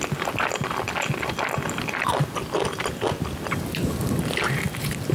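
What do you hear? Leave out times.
Bites and chewing crunches of a fried Busan fishcake roll wrapped around rice cake (tteok-mari), with many irregular crisp clicks throughout.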